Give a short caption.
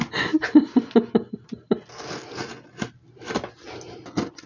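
Box cutter blade scraping and slicing along the packing tape of a cardboard box.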